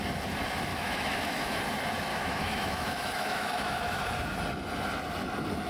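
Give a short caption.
Radio-controlled scale model helicopters in flight: the steady whine of the model's engine and rotors, continuous, with its pitch shifting slightly as the model moves.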